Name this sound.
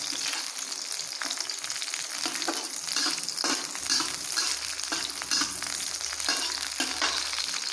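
frying garlic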